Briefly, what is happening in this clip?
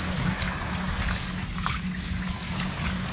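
Red tilapia splashing faintly at the surface of a pond as they take feed pellets, small scattered splashes and trickling over a low rumble and a steady high whine.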